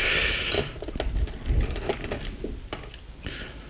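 Screwdriver working screws out of a laptop's plastic bottom cover: a short scraping rasp in the first second, then scattered light clicks and taps of the screwdriver and small screws being handled.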